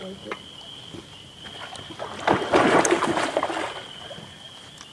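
A common loon caught on a fishing line, struggling in the water: one burst of splashing about two and a half seconds in that lasts over a second.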